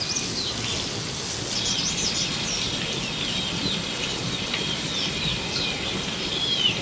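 Birds chirping: many short, high calls, one after another from about a second in, over a faint steady background hiss.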